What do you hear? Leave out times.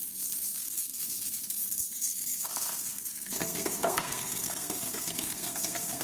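Hexbug Larva robotic toy switched on and crawling on a tabletop: its motor buzzes and its plastic body rattles steadily against the surface.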